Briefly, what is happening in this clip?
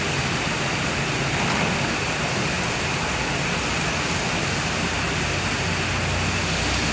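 Heavy rain pouring steadily onto a wet street.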